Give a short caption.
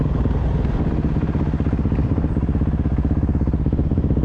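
A 450 dirt bike's engine running steadily.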